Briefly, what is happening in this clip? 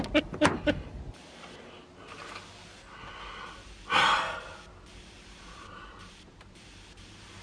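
A person's quick, voiced gasping breaths.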